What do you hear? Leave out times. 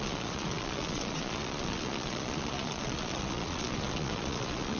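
Heavy rain falling steadily on a tin roof.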